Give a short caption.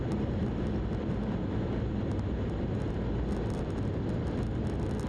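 Steady low rumble and rush of an E5 series Shinkansen running at speed, heard from inside the passenger cabin.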